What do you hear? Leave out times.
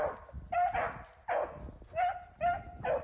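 Beagles baying in quick runs of short cries as they run a rabbit's track.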